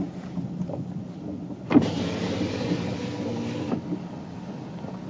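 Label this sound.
power window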